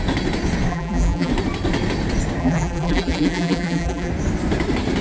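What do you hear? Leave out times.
Ferromex freight train's cars rolling past close by.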